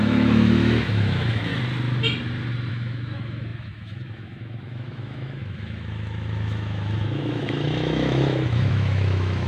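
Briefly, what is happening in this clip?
A motor vehicle engine running steadily.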